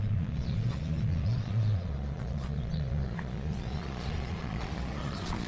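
1956 Dodge C3 pickup's 259 cubic-inch V8 idling, a steady low hum that eases off slightly about one and a half seconds in.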